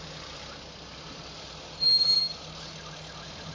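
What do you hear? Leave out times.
Slow street traffic: a steady vehicle engine hum with road noise.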